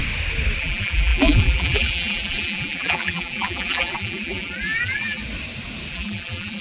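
A few sharp knocks over a low rumble of wind on the microphone: one loud knock about a second in, then a quick cluster of smaller ones around two and a half to three and a half seconds in. A couple of short chirping calls, likely from birds, follow.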